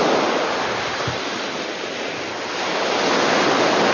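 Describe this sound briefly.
Wind buffeting the microphone and water rushing past the hull of a rigid inflatable boat under way at speed, a steady roar of noise that swells and eases several times.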